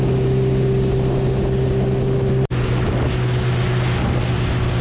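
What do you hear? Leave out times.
Motorboat engine running steadily with a constant low hum, over a rush of wind and water noise.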